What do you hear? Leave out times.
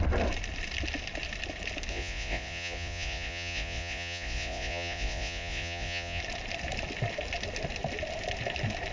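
Underwater ambience: a steady muffled hiss with faint scattered clicks.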